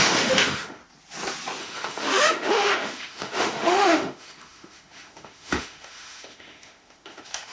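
Zipper on a fabric first-aid backpack being pulled open in several long strokes, then the bag's fabric rubbing and rustling as it is rummaged through. A short knock comes just before six seconds in, with a few light clicks near the end.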